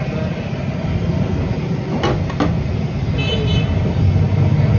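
Steady street traffic with a low engine rumble, two short knocks a little past the middle, and a brief high-pitched horn toot about three and a half seconds in.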